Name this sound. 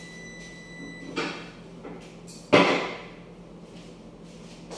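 microwave oven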